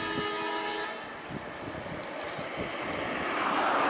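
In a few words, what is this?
bus horn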